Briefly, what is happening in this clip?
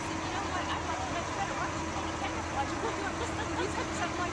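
Large multi-axle military cargo truck's diesel engine running steadily as it rolls slowly past, with crowd chatter and voices throughout.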